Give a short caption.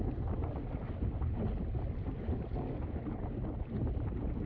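Steady wind noise buffeting the microphone aboard a Sunfish sailboat under sail, with a few short sharp knocks.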